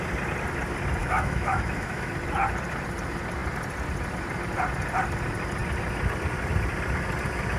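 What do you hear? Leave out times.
Scania R480 truck's diesel engine idling with a steady low rumble. Short, sharp calls sound over it a few times, mostly in pairs.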